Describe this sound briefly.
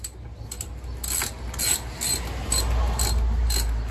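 Socket ratchet clicking in quick runs while undoing the front bolt on the engine's crankcase halves.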